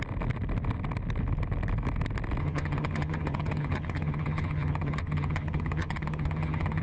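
Loud, steady rumble and rattle of a Power Wheels Mustang toy car being towed at speed over asphalt, its hard plastic wheels and body shaking.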